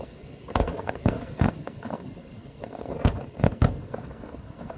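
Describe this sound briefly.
Fireworks display: aerial shells bursting in irregular clusters of sharp bangs, sometimes two or three in quick succession, with short gaps between.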